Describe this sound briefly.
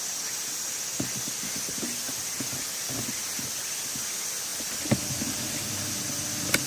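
Slow, irregular footsteps of someone walking, over a steady high-pitched drone.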